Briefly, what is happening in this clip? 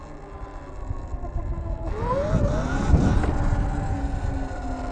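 Sur-Ron electric dirt bike's motor whining as it pulls away.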